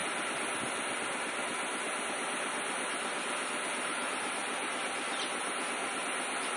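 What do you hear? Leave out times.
Steady hum and hiss of a stationary Choshi Electric Railway 2000-series electric train's onboard equipment running at the platform.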